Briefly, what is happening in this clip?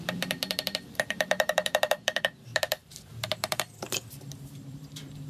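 Hammer tapping rapidly on a Honda XL250 engine's aluminium crankcase to knock the case halves apart.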